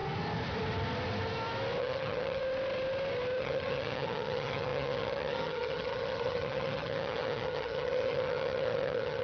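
Formula 1 cars at full throttle streaming past one after another, the engine note climbing steadily and dropping sharply at each upshift, about three times.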